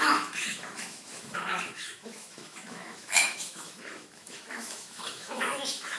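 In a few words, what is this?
dog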